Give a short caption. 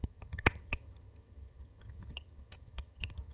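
Close-miked wet mouth sounds: lips smacking and clicking while sticky with lip gloss.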